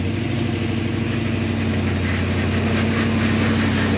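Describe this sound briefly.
Old Chevrolet Suburban driving past on a dirt road, its engine running at a steady pace.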